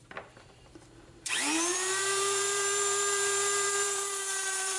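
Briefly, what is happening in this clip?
A few light clicks.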